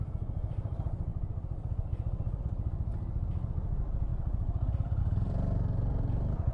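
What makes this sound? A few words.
motorcycle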